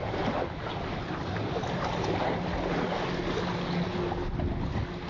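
Wind buffeting the microphone over waves washing against the rocks of a breakwater, a steady rush with no let-up.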